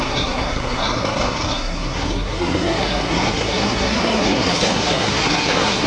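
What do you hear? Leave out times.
Volvo B7TL double-decker bus heard from inside while it is moving. The engine runs under the loud vacuum-cleaner-like whine of its cooling fan.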